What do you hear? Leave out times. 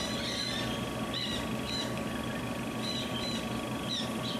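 A flock of plumed whistling ducks giving short, high twittering whistles, many calls in quick succession throughout.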